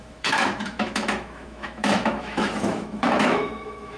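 Metal wire rack clanking and scraping against the shelf rails of an Emeril Lagasse French Door Air Fryer 360 as it is slid into a shelf slot, in a run of sharp clanks starting about half a second in.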